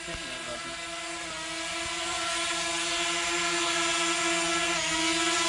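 Small quadcopter drone's propellers, a DJI Mavic Mini, whining with a steady pitched hum that grows gradually louder.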